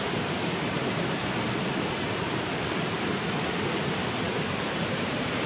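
Waterfall pouring down a sloping rock slab and churning into a pool, close to the microphone: a loud, steady rush of water.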